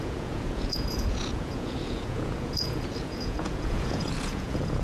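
Two light metallic tinkles about two seconds apart, each ringing briefly, from the small metal tag on a cat's collar as the cat moves about, with soft scuffling between them.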